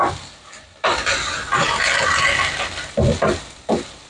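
Wooden spatula stir-frying kangkong (water spinach) and ham in a non-stick wok: about a second in, two seconds of scraping and sizzling as the greens are tossed, with single knocks of the spatula against the pan near the start and a few more near the end.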